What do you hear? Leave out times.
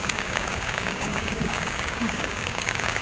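Heavy rain falling steadily on a paved road.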